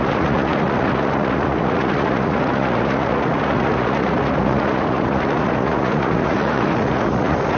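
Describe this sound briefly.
Tractor engine running steadily as the tractor works a flooded paddy field on cage wheels, mixed with wind buffeting the microphone.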